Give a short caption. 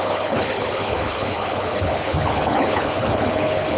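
A steady mechanical drone with a thin high whine runs throughout.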